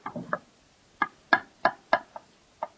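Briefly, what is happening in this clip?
Knife blade clicking against the glass bottom of a baking dish as it is pressed down through baked cornbread.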